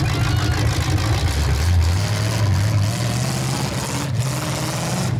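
Demolition derby vehicle's engine running loudly, revving up about one and a half seconds in.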